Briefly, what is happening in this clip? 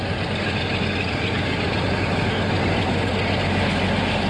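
Class 47 diesel locomotive hauling InterCity coaches past close by.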